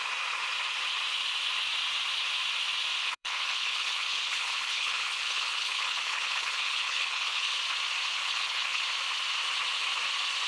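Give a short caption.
Steady airliner jet noise, heard as a hiss without rumble, with a thin whine that slowly rises a little in pitch.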